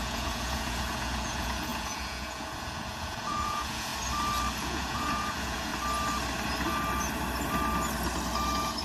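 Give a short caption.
Heavy diesel engines working.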